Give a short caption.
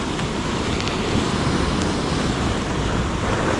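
Ocean surf washing and breaking against a rock ledge, with wind buffeting the microphone.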